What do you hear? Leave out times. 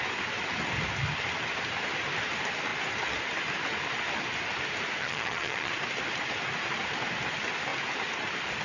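Heavy rain falling steadily on trees and open ground.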